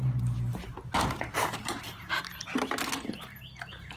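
A low steady hum for the first second, then a run of sharp knocks and clatters as dogs are fed from a plastic bowl of dry kibble, the loudest about a second in.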